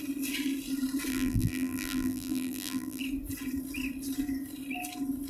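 Hand-milking a water buffalo: jets of milk squirting into a metal pot in rhythmic strokes, about two to three a second, over a steady low hum.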